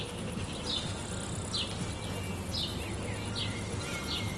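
Insects in a flowering lavender field: a steady high trill, with a short falling chirp repeated about once a second.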